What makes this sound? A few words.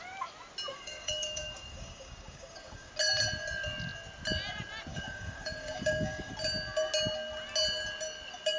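cowbell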